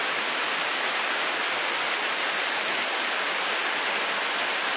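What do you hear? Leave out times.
75-ton-class liquid-propellant rocket engine firing steadily on a test stand.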